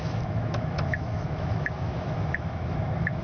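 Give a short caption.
Interior of a moving Tesla Cybertruck.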